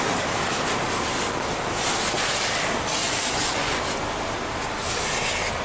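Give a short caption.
Handling noise from a handheld camera: rubbing and rustling against the body or clothing.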